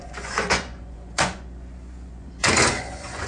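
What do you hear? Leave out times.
Jenn-Air oven's wire rack sliding on its runners and metal baking sheets scraping and clanking against the wire racks, in about five sharp metallic strokes.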